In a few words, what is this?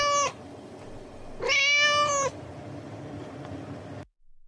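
cat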